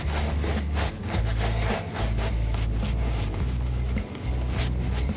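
Badger-hair shaving brush (Simpson Commodore X3) rubbing lather onto a stubbled face in quick repeated strokes, a brushy scratching.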